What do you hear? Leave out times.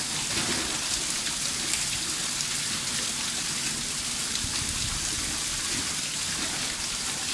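Steady hiss of water falling and splashing at an ice-covered waterfall, even throughout.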